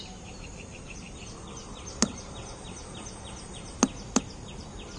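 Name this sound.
bird chicks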